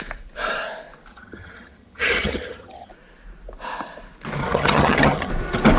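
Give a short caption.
A man's heavy breathing.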